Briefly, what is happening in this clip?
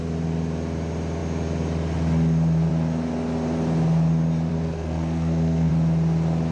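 Light airplane's piston engine and propeller droning inside the cabin in flight: a loud, steady drone with a slow, regular throb.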